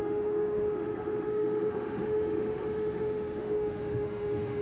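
PKP Intercity passenger coaches rolling past close by, the wheels rumbling on the rails with a few low knocks. A steady pitched tone with overtones runs over the rumble.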